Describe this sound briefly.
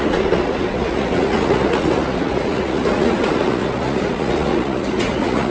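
R143 subway train pulling out of an underground station past the platform.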